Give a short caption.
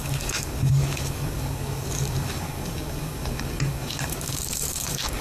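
Heat spreader being pried off a Corsair Vengeance RAM stick with a plastic pry tool: faint tearing of the heat-softened adhesive as it comes apart, with scattered small clicks and short rasps.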